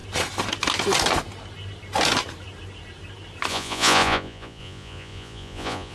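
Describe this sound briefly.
Paper rustling in a series of short, irregular bursts as a folded instruction manual is handled and opened.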